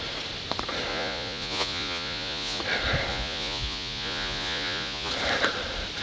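Rustling and footsteps through leafy forest undergrowth while walking, with a few faint snaps and soft thumps and the walker's breathing close to the microphone.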